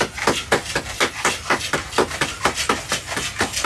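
One person clapping hands steadily in welcome, about four claps a second.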